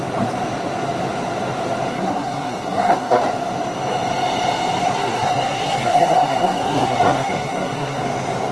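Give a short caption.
Onboard running sound of a Kintetsu 9020-series electric train with Mitsubishi IGBT-VVVF drive travelling between stations: a steady rumble of wheels on rail, with a few rail-joint clicks.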